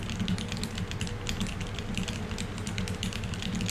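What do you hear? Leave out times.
Fast, continuous touch-typing on a Keycult 1/65 mechanical keyboard with lubed Tealios V2 67 g linear switches, C3 stabilizers and GMK Oblivion keycaps, at about 147 words a minute.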